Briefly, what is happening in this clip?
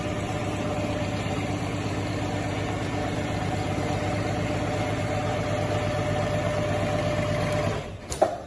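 Richpeace automatic pattern sewing machine running at speed, the needle stitching a zigzag seam in a rapid steady hum.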